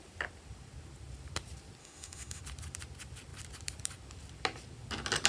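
A run of small sharp clicks and snips as a plastic lip balm stick is handled and cut with scissors, with a louder cluster of snips near the end.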